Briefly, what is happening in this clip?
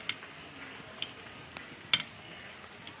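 Hot frying oil in a steel kadhai hissing faintly.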